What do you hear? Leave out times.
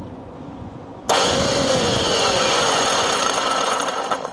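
Max Power CT35 electric bow thruster running in the dry tunnel of a boat out of the water.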